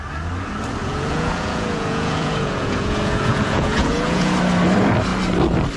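Toyota LandCruiser 80 Series engine revving under load as the four-wheel drive drives up and out of deep mud ruts over recovery boards, the tyres churning in the mud. It grows louder toward the end as the revs rise.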